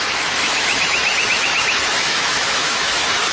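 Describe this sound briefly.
Waterfall rushing steadily.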